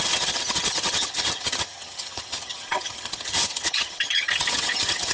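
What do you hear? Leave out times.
Small paintbrush scratching and dabbing against the plastic and foil of a model boat, a dense run of dry brushy clicks, with a few sharper crinkles and knocks as the boat is turned by hand.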